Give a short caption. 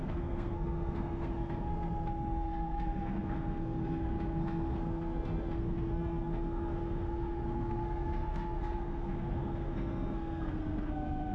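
Ryvid Anthem electric motorcycle riding along, its motor whining at a steady pitch under heavy wind noise on the microphone.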